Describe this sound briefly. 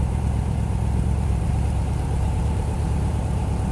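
The engine of the Strizh-7 passenger boat running steadily under way, a loud, constant low drone.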